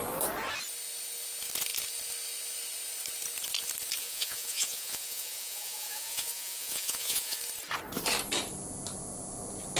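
Gas-shielded wire-feed (MIG) welding arc crackling with a dense run of sharp pops as a seam is welded out on steel, starting about half a second in and stopping about seven and a half seconds in. A few knocks from handling follow.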